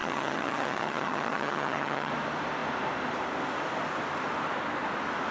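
Steady rolling noise of a double-stack container freight train's last cars running away down the line, mixed with road traffic. A low hum in the train noise stops about halfway through.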